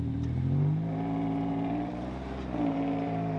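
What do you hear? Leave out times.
SUV engine revving under load as it pulls a boat trailer up out of the water.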